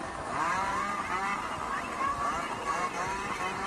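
Crowd of spectators chattering, with a motor vehicle's engine running underneath.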